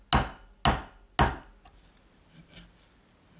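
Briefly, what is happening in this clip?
Hand tools working hardwood.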